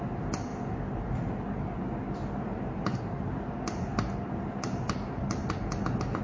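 Push button on a 3Life USB air humidifier clicking as it is pressed again and again to switch its night light: a few scattered clicks, then quicker ones, about three a second, in the second half.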